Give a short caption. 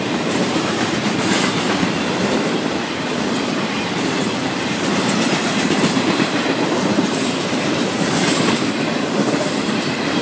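Florida East Coast Railway intermodal freight train passing close by: loud clickety-clack of well-car wheels over the rail joints, with some wheel squeal.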